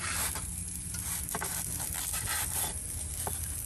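A knife slicing through grilled boudin with crisp skin on a wooden cutting board: soft crackly cuts and a few light taps of the blade and tongs on the board, over a low steady hum.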